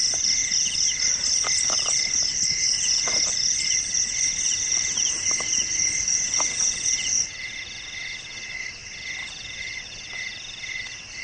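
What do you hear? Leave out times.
A night chorus of crickets and other insects.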